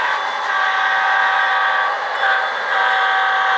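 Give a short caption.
Sound-equipped model diesel locomotive's horn blowing several long chord blasts with short breaks between them, over the steady hiss of the running train.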